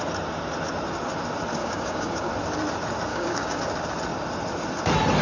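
Steady rumbling background noise from on-location footage, jumping much louder about four and a half seconds in.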